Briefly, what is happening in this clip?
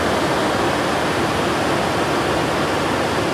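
Medium-duty rollback tow truck's engine running hard under load, with a loud rushing noise and revs that rise and fall now and then, as the stuck truck tries to drive out.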